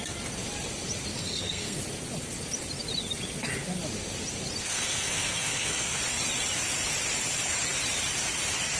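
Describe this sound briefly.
Outdoor ambience with a few birds giving short falling chirps over a steady background hiss.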